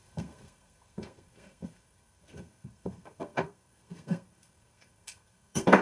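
Irregular clanks and knocks of hand tools and metal engine parts being handled during an engine teardown, with a louder cluster of knocks about five seconds in.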